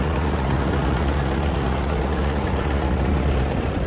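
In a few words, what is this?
tractor engine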